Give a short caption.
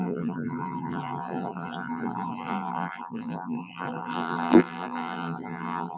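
Muffled, uneven background noise.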